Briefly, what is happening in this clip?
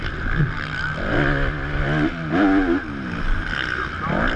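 Motocross bike engine at race pace, the note rising and falling over and over as the throttle is opened and shut, with short drops where it comes off the power. Wind rushes steadily over the helmet-mounted microphone.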